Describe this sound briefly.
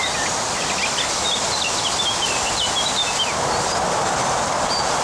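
Outdoor ambience.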